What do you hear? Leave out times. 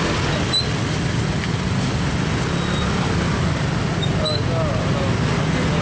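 Steady low rumble of slow, congested motorcycle and car traffic heard from among the motorbikes, engines running at low speed without a break.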